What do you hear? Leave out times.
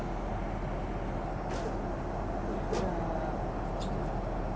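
Steady airliner cabin noise in cruise flight: the even rumble and hiss of the engines and airflow.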